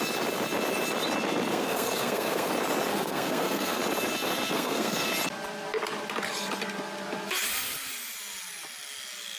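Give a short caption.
A thickness planer running and planing old pallet boards.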